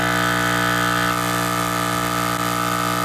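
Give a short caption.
A cheap 12-volt on-board air compressor runs steadily while it inflates a truck tyre from about 20 toward 35 PSI, a constant motor drone.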